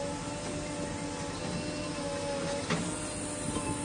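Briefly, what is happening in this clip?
JCB 3DX backhoe loader's diesel engine and hydraulics running, heard from inside the operator's cab as the backhoe digs, with a steady whine over the engine.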